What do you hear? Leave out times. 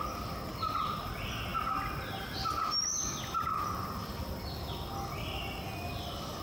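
Several wild birds calling together in forest.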